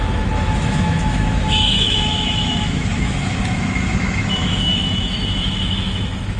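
Steady low background rumble, with two short high-pitched tones, one about two seconds in and one about five seconds in.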